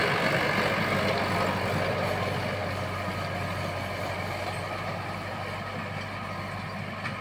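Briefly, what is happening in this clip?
Swaraj 843 XM tractor's three-cylinder diesel engine running steadily under load as it pulls a rotavator tilling the soil.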